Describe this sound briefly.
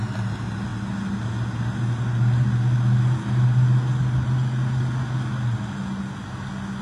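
A vehicle's engine running close by and pulling away.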